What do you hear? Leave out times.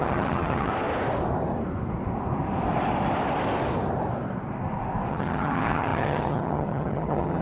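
Highway traffic: cars and tractor-trailers going by on the road, with wind on the microphone.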